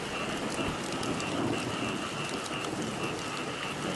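Heavy rain falling steadily, with a steady high-pitched drone underneath.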